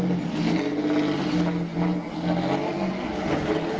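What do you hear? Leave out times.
A bus engine running and revving under load.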